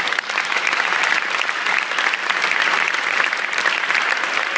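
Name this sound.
applause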